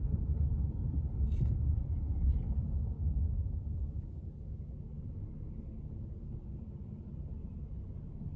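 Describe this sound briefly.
Car cabin noise while driving: a steady low rumble of engine and tyres.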